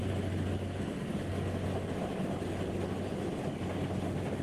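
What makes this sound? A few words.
combine harvester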